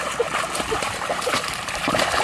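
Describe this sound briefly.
Hands splashing and sloshing through shallow muddy water, with irregular drips and gurgles.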